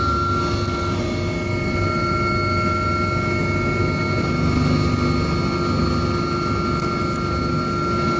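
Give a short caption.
Helicopter cabin noise: a steady turbine whine over a low engine and rotor rumble.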